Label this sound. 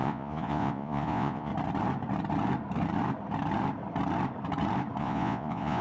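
dragster engine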